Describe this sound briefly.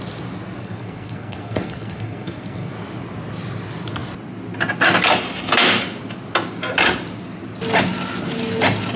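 Canon ink-tank inkjet printer feeding and printing a page.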